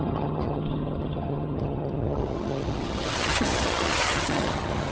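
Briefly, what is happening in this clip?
Crash-test impact soundtrack for a rear barrier crash.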